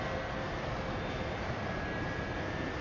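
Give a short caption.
McDonnell Douglas MD-88's twin rear-mounted Pratt & Whitney JT8D turbofans at takeoff power.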